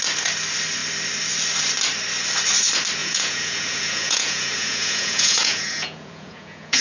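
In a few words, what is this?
MIG welder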